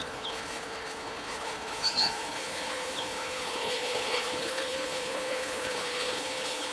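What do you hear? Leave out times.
Quadcopter drone's propellers whining steadily, a hum of several pitches that wavers slightly.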